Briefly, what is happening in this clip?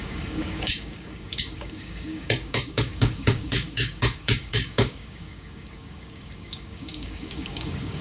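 Sharp metallic clicks of hand tools working on a small engine's carburetor linkage: two single clicks.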